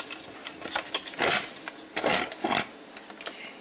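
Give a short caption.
Handling noise from a camera being repositioned.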